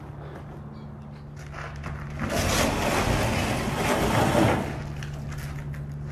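Footsteps crunching over debris on the floor for about two and a half seconds, starting a little over one and a half seconds in.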